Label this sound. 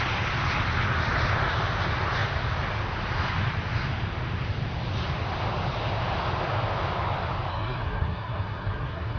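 jet aircraft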